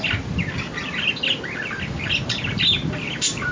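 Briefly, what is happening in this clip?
Thin plastic bag rustling and crinkling in irregular bursts as it is handled.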